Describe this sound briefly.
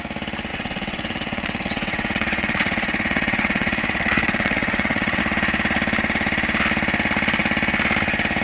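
Engine of a small outrigger fishing boat running steadily, an even mechanical hum with no change in speed.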